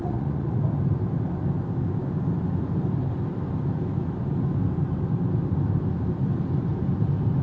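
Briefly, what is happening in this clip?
Steady road and tyre noise with a low engine hum from a Haval Jolion crossover driving along, heard from inside the cabin.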